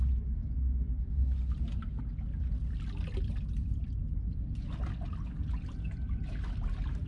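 Water splashing, pouring and dripping as a boat engine's raw-water strainer basket, a metal cylinder, is dunked in lake water and lifted out to rinse out rotting weeds, several times over. A steady low rumble runs underneath.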